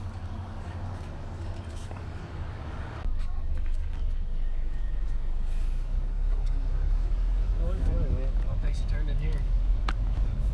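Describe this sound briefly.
Car driving, heard from inside the cabin.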